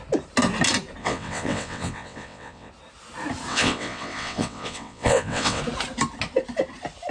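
A person breathing hard through the burn of very spicy fire noodles, with occasional sharp clicks of metal chopsticks against a metal serving tray.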